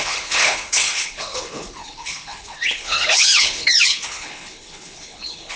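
Indian ringneck parakeet making a few shrill calls that rise and fall in pitch, about two and a half to three and a half seconds in, after some soft scratchy noises.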